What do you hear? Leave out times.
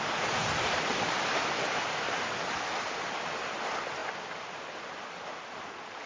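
Steady rush of a spring river carrying ice floes.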